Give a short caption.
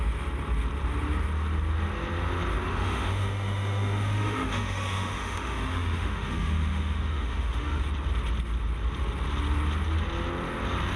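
Street stock Camaro race car engine heard from inside the car at racing speed.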